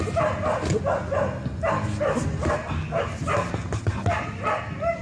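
A dog barking over and over, about three short barks a second. Several sharp thuds from strikes landing on a heavy punching bag come in the second half.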